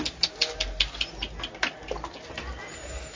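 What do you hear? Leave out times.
A man sipping and gulping water from a plastic cup held to his mouth.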